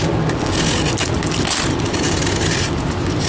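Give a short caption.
A knife peeling the skin off a pear: faint, steady scraping and slicing, with a few sharper scrapes scattered through it.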